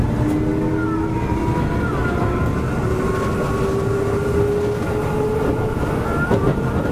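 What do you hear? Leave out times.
Keisei 3400 series electric train running.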